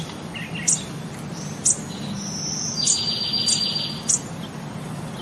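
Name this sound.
animal chirps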